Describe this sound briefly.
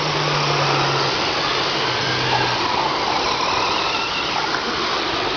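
A pack of radio-controlled race trucks running laps on a dirt oval: their small motors whine, rising and falling as they pass, over a steady noise of the trucks on the track.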